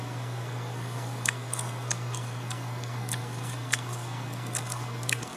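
Crunchy chewing of raw green mango, with sharp crisp crunches and mouth clicks coming several times a second from about one and a half seconds in. Under it runs a steady low hum that stops near the end.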